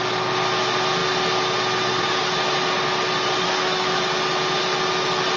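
Steady background hiss with a faint constant electrical hum: the recording's noise floor, with no other sound.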